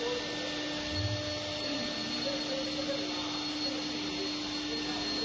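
Fiber cement board grooving and slot milling machine line running: a steady, loud machine noise with a low hum, joined about a second in by a thin high whine.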